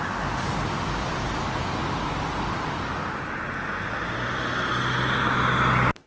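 Steady rush of road traffic, growing a little louder toward the end, then cutting off abruptly near the end.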